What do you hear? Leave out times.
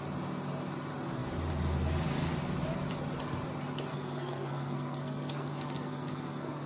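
A wooden spatula stirs crumbly ground chickpea mixture into hot sugar syrup in a steel pan, making wet stirring and bubbling sounds, over the steady hum of an induction cooktop.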